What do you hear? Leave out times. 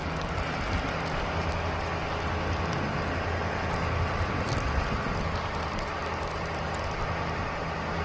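Motor vehicle engines and road noise on snow-covered roads: a steady low engine drone that changes at two cuts.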